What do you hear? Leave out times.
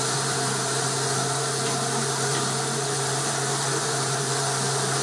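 Electric overhead crane hoist motor running with a steady hum while lowering a hanging load.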